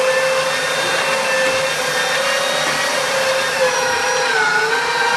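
Geepas electric meat grinder's motor running steadily while grinding walnut kernels. Its pitch sags briefly about three and a half seconds in, as the plunger pushes the walnuts down and loads the motor.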